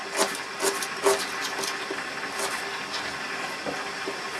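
Kitchen knife chopping onion on a plastic cutting board: irregular sharp knocks of the blade hitting the board, about one or two a second, over a steady faint hiss.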